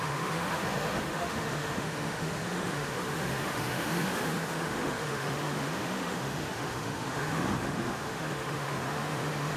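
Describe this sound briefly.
Motorcycle engine running steadily under way, with a constant rush of road and air noise over it.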